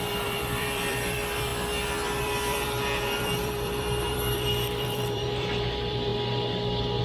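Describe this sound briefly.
Table saw running.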